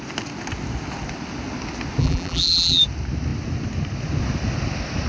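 Wind rumbling on a phone microphone, with faint crunching steps on river stones and one short high whistle about two and a half seconds in.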